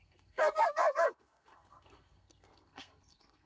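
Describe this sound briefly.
German Shepherd barking in quick runs of two to four barks, repeated again and again with short pauses in between.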